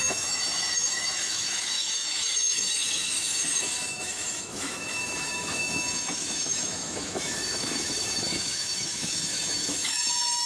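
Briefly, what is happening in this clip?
Freight cars rolling past on the rails: covered hoppers and tank cars clattering by with steady high-pitched wheel squeal.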